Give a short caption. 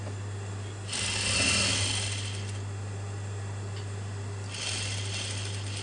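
Juki industrial sewing machine's motor humming steadily.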